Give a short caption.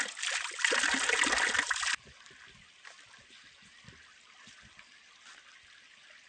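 Thin jet of spring water spouting from a spout in a tree trunk and splashing onto hands and ground.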